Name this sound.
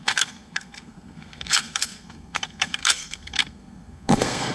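rifle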